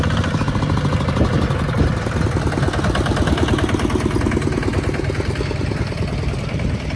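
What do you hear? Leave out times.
A two-wheel walking tractor's single-cylinder diesel engine running with a fast steady chugging, while a flock of ducks quacks over it.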